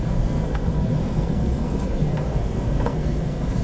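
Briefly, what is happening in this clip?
Car cabin noise while driving slowly: a steady low engine and tyre rumble.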